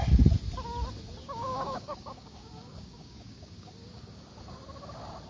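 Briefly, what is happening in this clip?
Backyard gamefowl chickens clucking.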